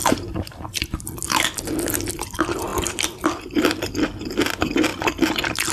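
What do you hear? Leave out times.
Close-up chewing of raw gizzard shad eaten bones and all, with a dense run of crisp crunching and crackling as the small bones break.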